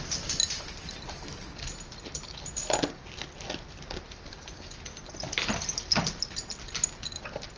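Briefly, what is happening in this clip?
Cocker spaniel eating from a deep glazed ceramic cocker bowl: many irregular crunches, clicks and knocks of mouth against bowl.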